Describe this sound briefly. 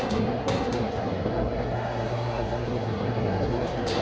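Steady machine hum, like a fan or air-conditioning unit running, with a few short light clicks.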